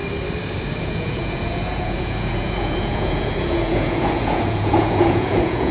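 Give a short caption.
Alstom C830 metro train heard from inside the carriage as it pulls away from a station: the traction motors' whine rises steadily in pitch as the train accelerates, over a low rumble of wheels on rail.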